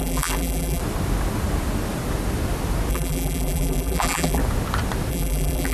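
A few sharp clicks and taps of plastic as a DJI Mavic Air remote controller's casing is handled and worked with a small screwdriver: one click just under half a second in, a quick double click a little past halfway, then a few fainter ticks.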